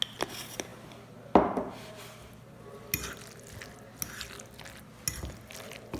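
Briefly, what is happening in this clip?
Metal fork stirring a mashed cauliflower and potato mixture in a glass bowl, with irregular clinks and scrapes of the fork against the glass.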